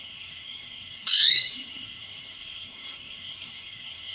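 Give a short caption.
Female domestic canary giving its call to be mated.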